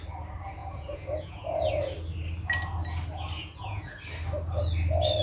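Birds calling outdoors: short falling chirps from songbirds, with low dove-like coos twice, about one and a half and four and a half seconds in. A single sharp click about halfway through.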